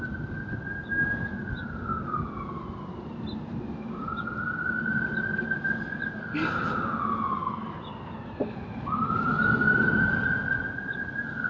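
Emergency-vehicle siren sounding a slow wail, its pitch rising and falling about every five seconds, three cycles in all.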